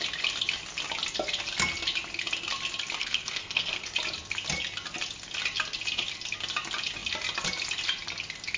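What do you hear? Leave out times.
Spoonfuls of gemat dough frying in a wok of hot oil: a steady crackling sizzle.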